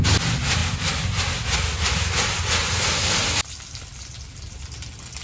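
Unhusked rice grains rustling in a bamboo winnowing tray as it is shaken, a rhythmic swishing, rubbing noise. About three and a half seconds in it cuts off abruptly to a much quieter background.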